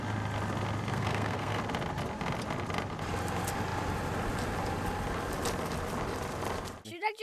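Utility side-by-side (UTV) driving fast across a grass field: a steady engine drone under loud rushing wind and tyre noise, cutting off suddenly near the end.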